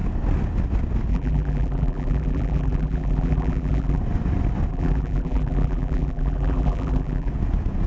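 KTM 790 Adventure's 799 cc LC8c parallel-twin engine pulling steadily at motorway speed, under a constant rush of wind and road noise on the microphone.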